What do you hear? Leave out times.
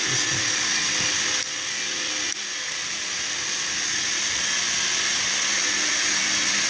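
Steady, loud whirring noise of a running motor-driven machine.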